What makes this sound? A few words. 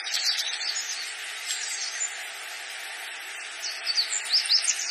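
reed warbler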